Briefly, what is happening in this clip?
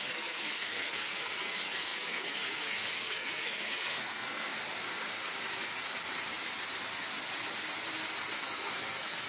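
Light dump truck's engine running hard at steady high revs as it tries to pull out of the mud, its rear wheels spinning in the slop: a loud, unbroken mechanical drone.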